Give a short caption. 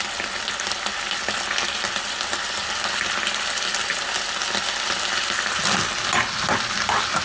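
Squid, garlic and onion sizzling as they are stir-fried in a nonstick frying pan, with a utensil clacking and scraping against the pan.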